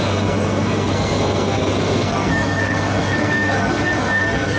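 Heavy lathe turning a large steel roller, the cutting tool working the spinning workpiece: steady machine noise over a constant low hum. A thin, steady high whine comes in a little under halfway.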